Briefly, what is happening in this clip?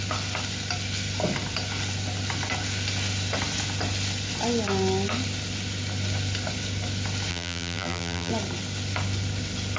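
Chopped onion sizzling in hot oil in a pot while a wooden spoon stirs it, with many small scrapes and taps of the spoon against the pot. The onion is being sweated with a pinch of salt. A steady low hum runs underneath.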